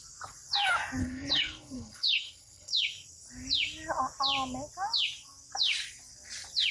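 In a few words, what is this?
bird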